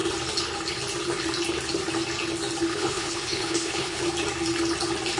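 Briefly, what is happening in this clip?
Tap water pouring in a steady stream from a wall-mounted spout into a ceramic washbasin and draining away: an even, unbroken splashing rush.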